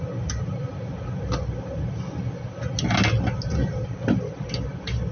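Scattered light knocks and clicks as a wooden strip is handled and set against the metal housing of an LED shop light, the loudest a quick cluster about three seconds in, over a faint steady hum.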